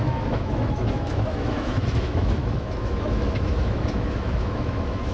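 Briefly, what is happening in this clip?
Tatra T4D tram running along street track, heard from the driver's cab: a steady low rumble of wheels on rail with a motor whine that slowly falls in pitch.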